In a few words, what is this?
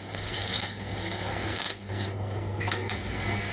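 welding arc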